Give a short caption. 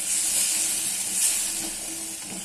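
Ground onion paste sizzling in hot oil in a non-stick pan as it is stirred and spread with a wooden spatula.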